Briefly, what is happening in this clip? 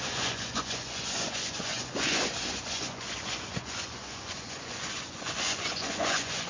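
Sleeping bag fabric rustling and rubbing as the bag is rolled up tightly by hand.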